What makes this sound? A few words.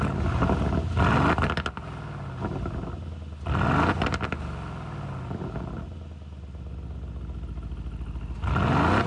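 car exhaust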